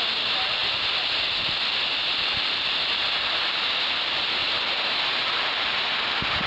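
Waterfall plunging down a cliff into a pool below: a steady, unbroken rushing noise. A few low thumps come near the end.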